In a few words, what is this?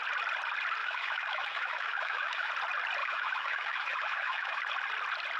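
stream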